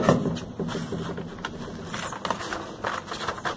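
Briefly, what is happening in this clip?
Scissors cutting through magazine and newspaper pages: many short, crisp snips, with paper rustling as the sheets are handled.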